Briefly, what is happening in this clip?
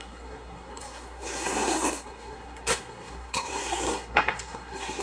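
A person slurping ramen noodles from a bowl.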